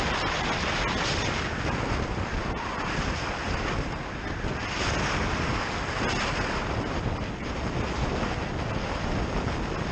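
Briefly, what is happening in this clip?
Wind rushing over the microphone of a camera on a moving bike.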